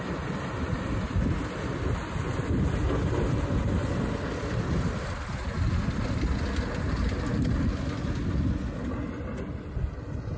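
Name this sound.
round baler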